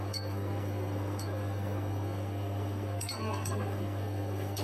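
Steady low hum of a supermarket refrigerated display case's machinery, with a few light clicks and clinks as glass bottles and cans on its wire shelf are handled.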